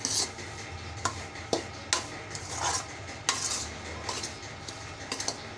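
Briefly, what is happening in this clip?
A metal spoon scraping and clinking against a metal pan while stirring and roasting dry, crumbly semolina and grated coconut.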